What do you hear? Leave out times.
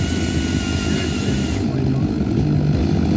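Two-stroke chainsaw running while carving wood.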